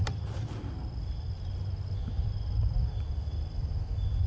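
Insects buzzing steadily at a high pitch over a low outdoor rumble, with one short click a fraction of a second in.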